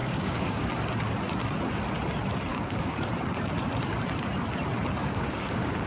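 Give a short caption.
Steady rain falling on open water, over the even rush of a flowing river, with fine scattered drop ticks.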